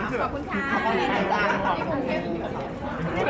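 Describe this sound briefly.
Overlapping chatter of several voices talking at once, with no single clear speaker.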